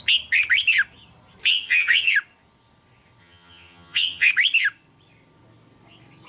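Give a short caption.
Red-whiskered bulbul singing.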